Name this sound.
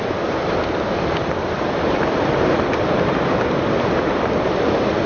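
surf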